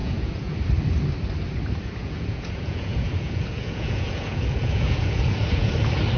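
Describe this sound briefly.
Wind buffeting the microphone, a steady low rumble.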